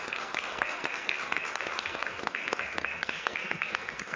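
Small audience applauding: steady clapping in which separate hand claps can be picked out.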